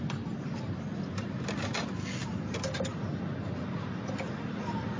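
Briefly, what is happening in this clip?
Scattered light clicks and taps of metal and plastic engine parts being handled and twisted at a hose fitting in a car's engine bay.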